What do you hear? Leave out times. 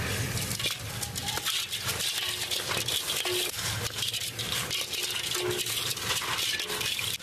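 Hands crushing and crumbling dry clumps of sandy dirt, the grit and small lumps falling back into a metal tub: a dense, continuous gritty crackle of many small crunches and scrapes.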